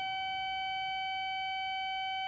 berlin, sanderstraße: defekte gegensprechanlage - the city, the country & me: broken intercom system
the city, the country & me: october 30, 2010